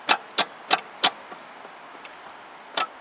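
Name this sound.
starter solenoid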